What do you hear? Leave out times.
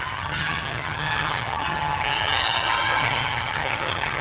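Busy volleyball hall ambience: volleyballs being struck and bouncing on the hardwood floor, short high squeaks of court shoes, and background chatter of players and spectators.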